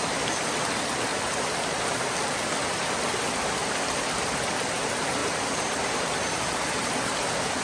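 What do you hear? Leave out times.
Shallow creek water running steadily, an even rushing with no breaks.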